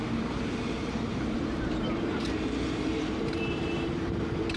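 A distant engine running steadily, its drone stepping up in pitch about one and a half seconds in, over a low wind rumble, with a few faint high chirps.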